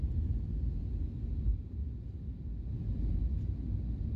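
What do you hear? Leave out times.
Airbus A320 cabin noise during the descent to land.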